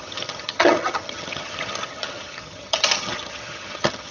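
Clicks and knocks of a screwdriver working the Torx screws on a motorcycle's plastic radiator shroud. There is a louder knock about a second in, a short clatter of clicks near three seconds, and one more click about four seconds in.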